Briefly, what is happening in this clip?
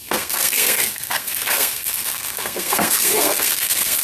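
Plastic wrap crinkling and rustling as it is cut with scissors and pulled off a bamboo cutlery tray, with a few sharp knocks as the wooden tray is handled.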